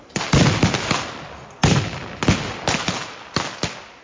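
A ragged exchange of gunfire from revolvers and rifles loaded with blanks: about nine sharp shots at uneven intervals, each trailing off in an echo.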